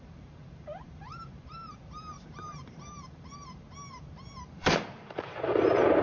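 A high squealing call repeats about three times a second, a dozen times, then a single gunshot cracks out about four and a half seconds in, the loudest sound here. A rough, noisy sound rises just after the shot and holds.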